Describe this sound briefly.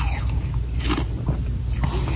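Close-miked chewing and crunching of mouthfuls of powdery freezer frost: a dense, irregular run of small crunches.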